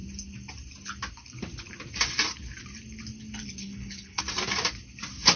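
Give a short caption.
Dog eating rice from a metal bowl.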